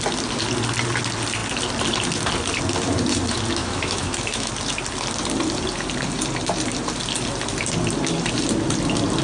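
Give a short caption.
Slices of Vietnamese pâté pan-frying in hot oil in a wok.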